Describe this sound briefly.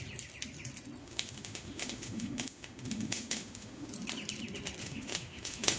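Small wood campfire crackling, with frequent sharp pops and snaps over a low rustle of flames.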